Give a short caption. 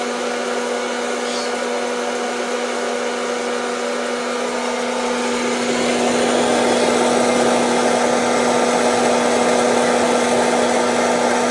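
Hot-air popcorn maker running: its fan motor hums steadily under a rush of blowing air as it heats the still-unpopped kernels.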